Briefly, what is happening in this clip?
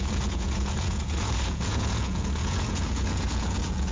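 A mud-bog truck's exposed V8 with open tube headers running loud as the truck creeps across the grass.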